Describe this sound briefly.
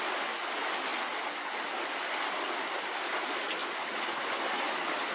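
Steady, even rushing hiss with no distinct events, a water-like noise that holds at the same level throughout.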